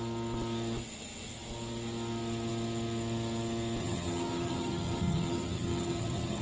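Tattoo machine running with a steady hum as a seven round liner lines fake skin; it stops for about half a second a little over half a second in, then starts again. A short thump comes near the end.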